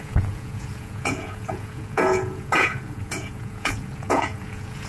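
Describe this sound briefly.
Metal slotted spoon clanking and scraping against a stainless steel wok in irregular strikes as aromatics are stir-fried, with a faint sizzle of frying underneath.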